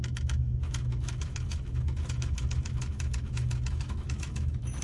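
Typewriter keys struck in a rapid run, several sharp clacks a second, with a short pause about half a second in, over a steady low hum.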